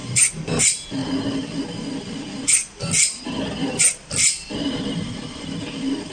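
CNC 3018 pen plotter's stepper motors whirring steadily as they drive the pen across the paper, broken by about seven short sharp clicks, mostly in pairs, as the micro servo lifts and lowers the pen between strokes.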